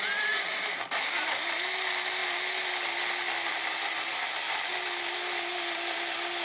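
NutriBullet 600 Series personal blender running steadily while it blends a zucchini and avocado smoothie, with the cup held pressed down on the motor base. The motor gives a constant hum, with a brief dip about half a second in.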